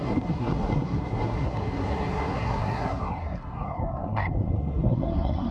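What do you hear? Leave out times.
RC powered glider's electric motor and propeller running at a steady high whine over heavy wind rush on the onboard microphone.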